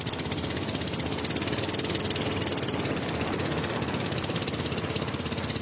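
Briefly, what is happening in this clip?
Small motorboat engine running steadily at speed, with a fast chattering beat and the rush of the hull through the water.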